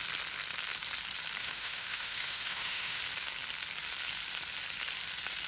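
Sliced garlic, onion and tomato frying in hot oil in a pan: a steady sizzle with small crackles through it, the tomato softening in the heat.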